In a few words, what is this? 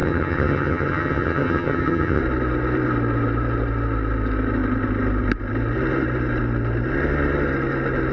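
ATV engine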